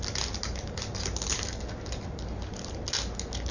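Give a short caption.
Trading cards and plastic card holders being handled on a desk: a steady run of small clicks, taps and rustles.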